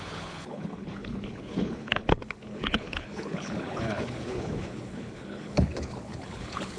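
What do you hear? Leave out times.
Wind buffeting the microphone of a canoe out on open water.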